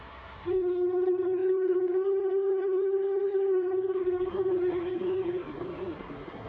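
Steam whistle of the narrow-gauge Mallet 0-4-4-0T locomotive 99 5901 sounding one long blast. It starts suddenly about half a second in, holds a steady pitch for several seconds and then fades, over the steady noise of the approaching locomotive.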